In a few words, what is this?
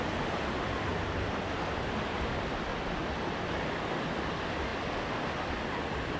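waves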